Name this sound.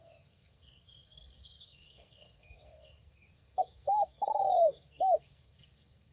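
dove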